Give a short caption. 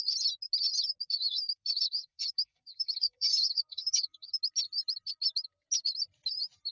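Common myna nestlings giving rapid, high-pitched begging calls as an adult feeds them.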